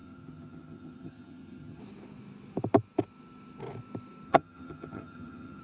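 Stationary V-set double-deck electric train humming steadily at the platform, with a thin high steady tone over it. A few sharp knocks come about three seconds in, and a single loud click follows about a second and a half later.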